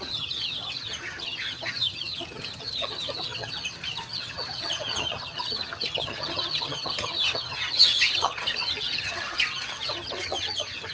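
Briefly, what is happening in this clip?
A flock of chickens calling: many overlapping short, high calls throughout.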